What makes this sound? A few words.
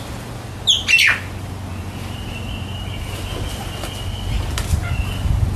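lorikeet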